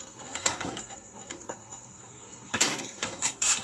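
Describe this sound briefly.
Metal cookware clattering.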